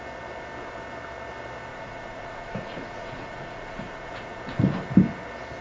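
Steady hum and hiss of an old home-video recording, with a couple of soft thumps about four and a half seconds in.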